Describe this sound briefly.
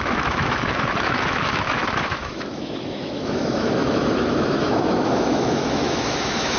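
Homemade turbocharger-based jet engine running on a test stand: a loud, steady rushing noise with a faint high whine.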